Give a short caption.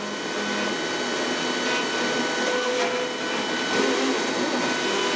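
ShopBot Desktop CNC router cutting lettering into a walnut plaque: the spindle runs with a steady whine over the rush of the dust-extraction vacuum at the cutter's shroud. Some of the tones come and go as the cut moves.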